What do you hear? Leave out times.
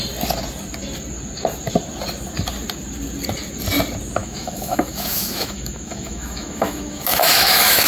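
A diecast model car's box being opened by hand: scattered light clicks and taps of the packaging.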